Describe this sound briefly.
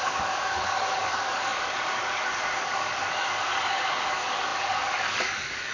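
Heat gun running steadily.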